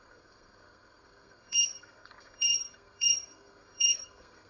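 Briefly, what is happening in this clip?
Induction hob's touch controls beeping: ten short, high beeps in irregular groups, one for each touch of a control as the settings are changed.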